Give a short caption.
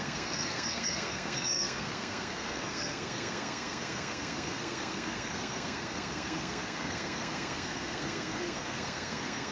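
River waterfall and whitewater rapids rushing steadily.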